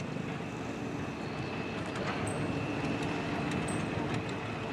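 Large engine of a long-tail boat running loud and steady, with its long-shaft propeller churning the water.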